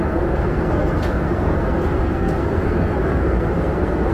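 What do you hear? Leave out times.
Steady cabin noise inside a Lufthansa Boeing 747-8 in flight: an even rush of airflow and engine noise that doesn't change, with a few faint clicks.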